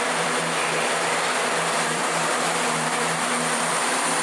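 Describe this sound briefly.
CrossCountry Class 170 Turbostar diesel multiple unit running along the platform, its underfloor diesel engines droning steadily.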